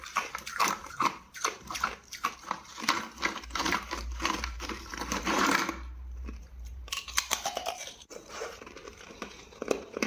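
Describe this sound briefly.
Hard clear ice being bitten and chewed: a dense run of sharp cracks and crunches.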